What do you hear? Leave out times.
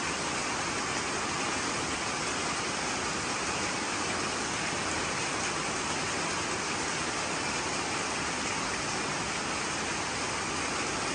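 Steady, unbroken rush of water: heavy rain pouring down, mixed with water from a garden hose splashing over a person and onto a concrete floor.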